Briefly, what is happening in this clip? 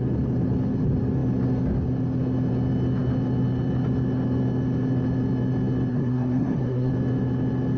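Cabin noise of an Embraer ERJ-145LR at liftoff and the first climb: its rear-mounted Rolls-Royce AE 3007 turbofans at takeoff power. It is a steady rushing drone with two low hums and fainter high whines held over it.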